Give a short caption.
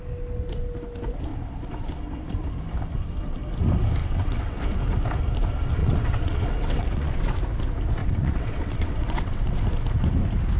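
Walking street ambience on brick pavement: footsteps clicking over a steady low rumble.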